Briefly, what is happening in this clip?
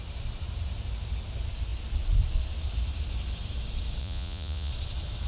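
Wind buffeting the camera's microphone: a low rumble that swells in gusts.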